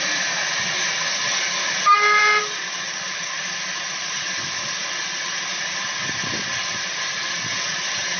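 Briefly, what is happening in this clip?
Steam locomotive hissing steadily.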